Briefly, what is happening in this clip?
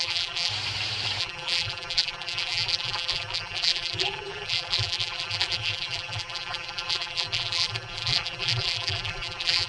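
Battered fish pieces deep-frying in hot oil in a pan: a steady, even sizzle, with a low steady hum underneath.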